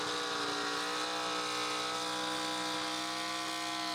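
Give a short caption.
A pro stock 4x4 pickup's engine at full throttle pulling a weight-transfer sled.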